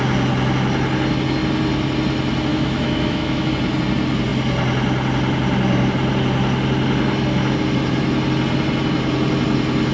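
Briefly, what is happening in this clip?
Mecalac 8MCR's diesel engine running steadily, heard from inside its cab while the arm and attachment are worked.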